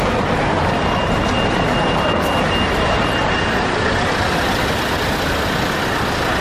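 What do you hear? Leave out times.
Busy city street ambience: a steady wash of traffic noise with the voices of passing crowds mixed in.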